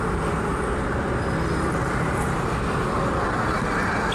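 Steady road traffic noise, a constant rumble of passing vehicles.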